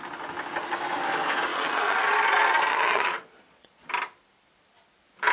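A door creaking open: a long rasping creak that swells louder for about three and a half seconds and stops abruptly, followed by two short bursts of sound near the end.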